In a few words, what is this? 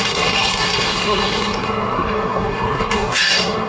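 welder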